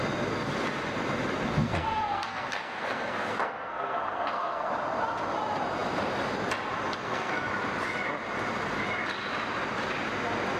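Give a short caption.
Steady din of an indoor ice hockey game: voices calling out over a constant noisy rink background.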